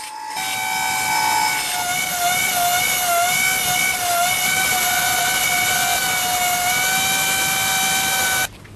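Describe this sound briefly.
Angle grinder fitted with a sanding disc, running with a steady high whine that wavers slightly in pitch as it grinds an oak peg round.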